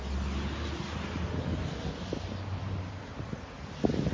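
A vehicle engine idling close by, a steady low hum, mixed with rustle and a cluster of sharp knocks near the end.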